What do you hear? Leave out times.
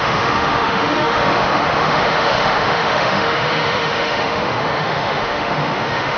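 Airliner jet engines running, a steady rushing noise with a faint whine.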